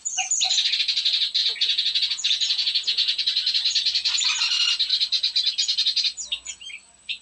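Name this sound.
songbird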